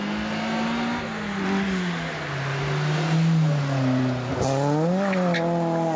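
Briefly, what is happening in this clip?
Rally car engine passing through a corner.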